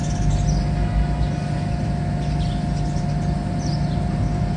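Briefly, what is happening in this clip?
Birds chirping briefly now and then over a steady low machine-like hum with a constant tone.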